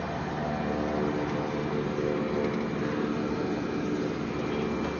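Propeller airplane's engines running with a steady drone, heard from inside the cockpit as the plane rolls on the ground after landing.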